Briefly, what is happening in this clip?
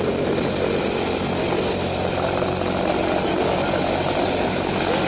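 A skydiving jump plane's propeller engines running steadily, a continuous loud drone with no change in pitch.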